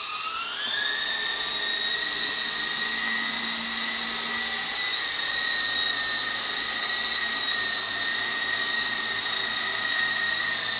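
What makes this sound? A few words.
RC helicopter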